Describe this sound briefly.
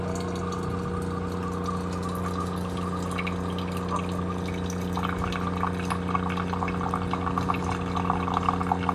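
Keurig single-serve coffee maker brewing: a thin stream of coffee trickles and splashes into a ceramic mug over the machine's steady hum. The brewer only trickles, a fault the owner can't explain.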